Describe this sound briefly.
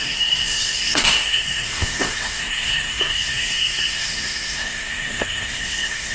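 Machete chopping into a green bamboo pole on the ground.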